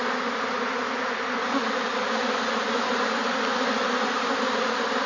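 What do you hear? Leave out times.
A swarm of honeybees buzzing steadily, a dense hum of many wings, as the swarm moves into a new wooden box hive. A few brief clicks stand out here and there.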